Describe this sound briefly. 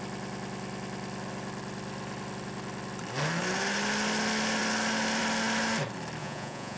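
Small electric motors running: a 14-volt cordless drill motor spinning a Buhler printer motor as a generator.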